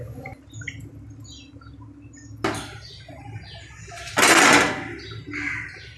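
A metal spatula knocking and scraping against a cooking pan: a sharp click a little under three seconds in, then a louder clatter lasting about half a second.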